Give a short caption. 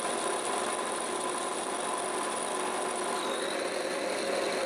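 Drill press running an end mill that side-cuts an aluminum plate held in a cross-slide milling vise: a steady cutting noise with a high whine, going on throughout.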